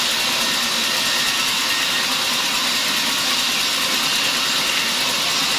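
Sawmill saw cutting through a large mahogany log, a steady, even, high-pitched noise that keeps up without a break.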